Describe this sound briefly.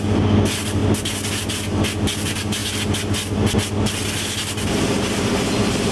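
Green pepper sorting line machinery running: a steady mechanical hum with several held tones.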